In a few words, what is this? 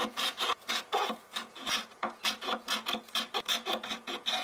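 hand scraper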